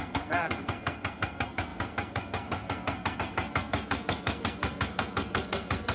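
Hydraulic breaker on a tracked excavator hammering concrete rubble: a rapid, even pounding of about eight blows a second, over the excavator's engine running.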